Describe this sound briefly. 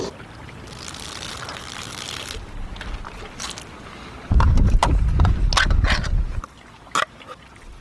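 Hands and utensils at a metal camping pot: a scatter of sharp clicks and knocks.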